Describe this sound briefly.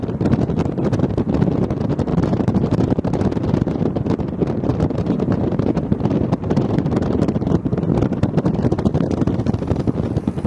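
Steady rumble of a moving vehicle's engine and road noise, with wind buffeting the microphone.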